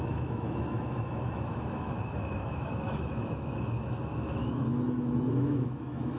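A car engine idling with a steady low rumble, with a faint steady high whine above it.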